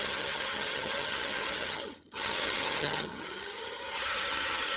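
Electric drill boring a roughly 7 mm hole in a snowboard binding part. The motor stops briefly about two seconds in, then starts again with its pitch rising as it speeds up, and cuts off near the end.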